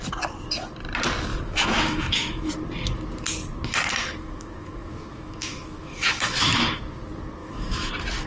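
Plastic Lego bricks being handled and pressed together on a tabletop: scattered sharp little clicks and taps, with a few short scuffs of hands on the pieces.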